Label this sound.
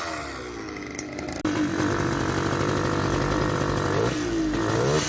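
motorcycle engine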